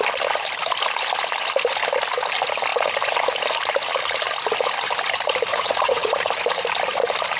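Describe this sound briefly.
Steady trickling, running-water sound, an even hiss with fine crackle that does not change.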